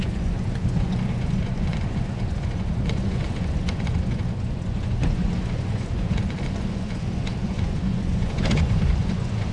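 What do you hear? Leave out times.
Wind buffeting the microphone of a camera on a moving bicycle, a steady low rumble, with a few brief knocks and rattles.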